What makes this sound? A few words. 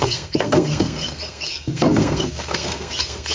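plastic bag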